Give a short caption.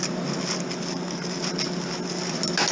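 Sharp metallic knocks and clinks from hand tools working on scrap TV parts.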